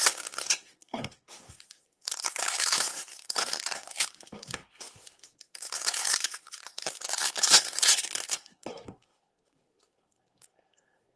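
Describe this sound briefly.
Foil wrappers of football trading-card packs being torn open and crinkled, one pack after another.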